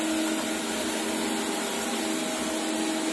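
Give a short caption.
Surface grinder switched on with a few clicks.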